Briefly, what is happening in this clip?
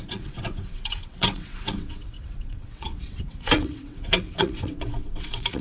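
Hand tap in a tap wrench cutting M12 x 1.25 threads into an aluminium adapter held in a bench vise: irregular metal clicks, ticks and scrapes as the wrench is worked round.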